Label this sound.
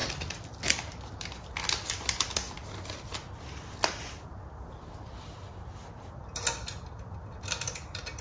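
screws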